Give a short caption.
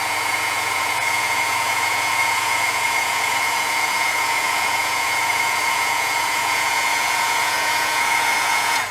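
Small handheld heat tool blowing hot air across wet paint to spread and dry it: a steady rush of air with a high hum.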